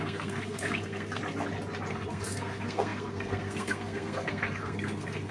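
Chicken simmering in its own released water in a steel kadai over a gas burner: a steady watery hiss and bubbling, with several light clicks of a small spoon as salt is scooped in.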